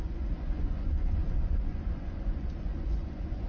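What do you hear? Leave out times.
Steady low rumble of a car driving on a snow-covered road, heard from inside the vehicle.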